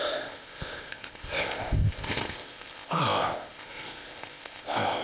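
A man breathing hard while walking quickly: four heavy exhalations about a second and a half apart, some with a short sighing voice at the end.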